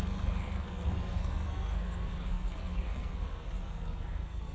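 Steady low rumble of a motor vehicle's engine running, easing off slightly near the end.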